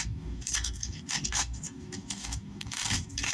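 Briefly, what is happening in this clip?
GAN 356 Air Magnetic 3x3 speedcube being turned through a G-perm: a quick, uneven run of light plastic clicks and clacks as the magnetic layers turn and settle into place.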